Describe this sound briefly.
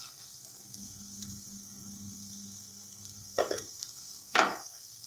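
Chopped onions and crumbled paneer sizzling in a steel frying pan with a steady hiss.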